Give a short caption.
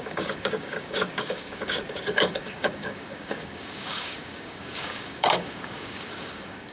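Plastic coolant expansion tank cap on a Peugeot 206 being unscrewed by hand: scraping and small clicks from the turning cap and threads.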